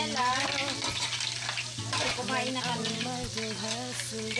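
Food sizzling and crackling in a hot pan, with a wavering pitched sound and a steady low hum running alongside.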